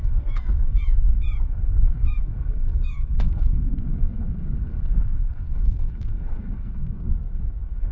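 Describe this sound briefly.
Wind rumbling on the microphone from a canoe out on a choppy lake.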